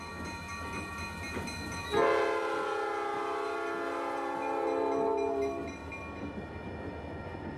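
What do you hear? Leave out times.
Two EMD SD40 diesel locomotives approach and sound their air horn in four blasts, long, long, short, long: the grade-crossing signal. After the horn the locomotives pass and the freight cars roll by with a steady rumble of wheels on rail.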